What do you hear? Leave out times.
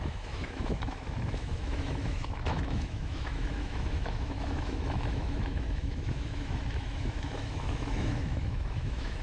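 Wind rushing over the microphone of a camera riding along on a mountain bike on a dirt singletrack, a heavy steady rumble with scattered knocks and rattles from the bike over rough ground.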